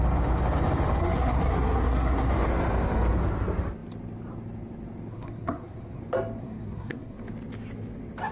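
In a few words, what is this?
motorcycle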